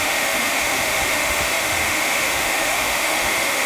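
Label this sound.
hair dryer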